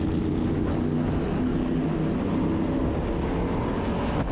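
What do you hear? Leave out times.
Wind buffeting a helmet-mounted action camera's microphone over the running noise of a scooter on the road.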